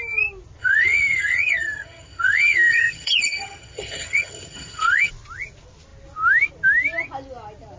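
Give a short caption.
Common hill myna whistling.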